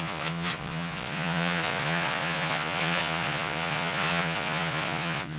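Surf and wind ambience on a rocky shore: an even wash of noise that swells for a couple of seconds, over a steady low hum that pulses about twice a second.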